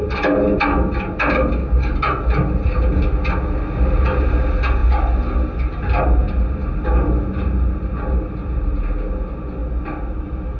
Kaliningrad, Russia, auto and railway bridge
contact microphones on auto and railway bridge constructions...and I was asked by security what I am doing here....
Калининградская обл., Russia